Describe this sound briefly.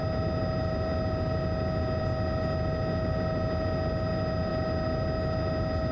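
Aircraft noise heard from aboard, most likely a helicopter: a steady low rumble with several steady high whining tones over it, without change.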